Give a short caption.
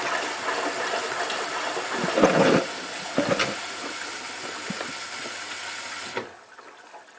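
Hotpoint Ultima WT960 washing machine running water through its empty drum during the rinse.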